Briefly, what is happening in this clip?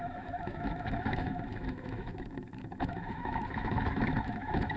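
Traxxas Stampede RC truck driving through snow, heard from a camera mounted on the truck: its motor runs steadily, rising and falling with the throttle, over the rumble of the tyres and chassis.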